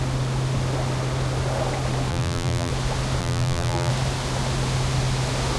The sound of ripples and of a motorboat passing by. Recorded by me on a Tascam DR-05 in France in 2021.
bateau, boat, cote, engine, moteur, motor, motorboat, ripple, river, riviere, shore, vague, vaguelette, water, wave, wavelet, waves, yacht